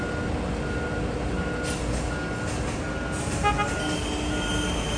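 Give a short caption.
Concrete mixer truck's diesel engine running steadily, with a backup alarm beeping at an even pace.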